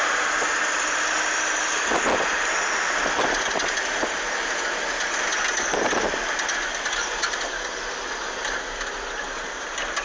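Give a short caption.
A vehicle's engine running under a loud, steady rush of road and wind noise while driving.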